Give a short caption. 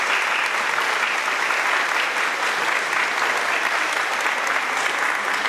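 Audience applauding in a large hall, a steady dense clapping that sets in just after the speech ends and holds level throughout.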